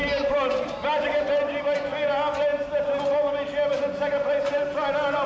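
A man's race commentary calling the greyhound race over the stadium loudspeakers, with a steady hum underneath.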